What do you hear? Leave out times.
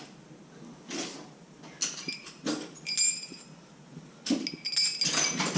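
Steel plow shims and washers clinking and jangling in scattered light clicks as they are handled and stacked onto a snow plow's skid-shoe post.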